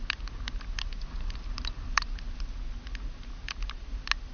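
Irregular light ticks and clicks, a few a second, over a steady low rumble.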